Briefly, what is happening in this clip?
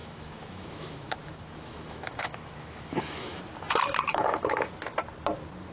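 Scattered sharp clicks and clatters.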